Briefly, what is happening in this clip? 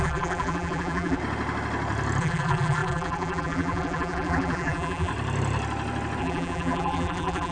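Mahindra tractor's diesel engine running steadily under load as it churns on iron cage wheels through paddy-field mud.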